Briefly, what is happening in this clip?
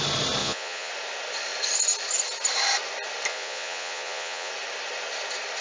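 Record Power BDS250 belt and disc sander running with a steady motor hum, a wooden block pressed against its sanding disc in repeated bursts of scratchy hiss.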